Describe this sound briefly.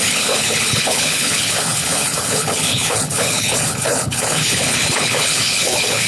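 Dry moulding sand poured and sprinkled onto a sand-casting mould: a steady hiss dense with small, rapid clicks and clinks, with a few sharper knocks.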